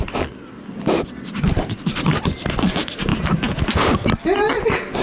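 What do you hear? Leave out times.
Pug puppy sniffing and licking right against the camera's microphone: an irregular run of wet clicks, snuffles and scrapes.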